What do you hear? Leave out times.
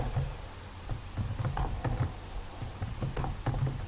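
Computer keyboard keystrokes: scattered, irregular taps while code is edited.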